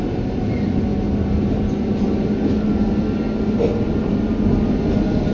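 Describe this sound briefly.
Inside an ER2R electric multiple unit under way: a steady rumble of wheels on rail with scattered clicks over the joints. Over it runs a motor whine that slowly rises in pitch as the train gathers speed.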